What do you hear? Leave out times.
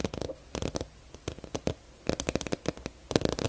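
Long acrylic fingernails tapping on a vinyl LP record: quick runs of sharp clicks with short pauses between them.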